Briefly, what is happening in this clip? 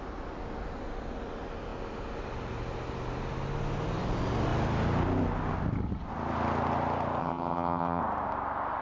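Audi S7 Sportback's twin-turbo V8 under acceleration, revving up through the gears.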